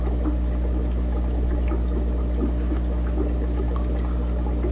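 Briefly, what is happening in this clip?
Air-driven aquarium sponge filters bubbling and trickling steadily, over a constant low hum.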